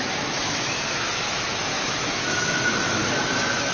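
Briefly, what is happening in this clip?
Steady rushing water in the sea otter pool, an even, unbroken wash of noise.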